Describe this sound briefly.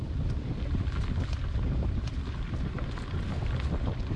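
Wind buffeting the microphone of a camera on a mountain bike riding a dry, leaf-strewn dirt trail, with scattered clicks and crackles from the bike and tyres over the ground.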